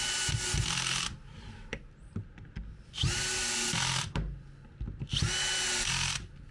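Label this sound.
cordless drill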